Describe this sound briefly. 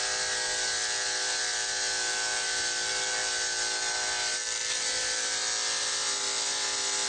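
Corded electric dog-grooming clippers running steadily with a constant pitched hum, the blade being run through a small dog's coat in a final trim.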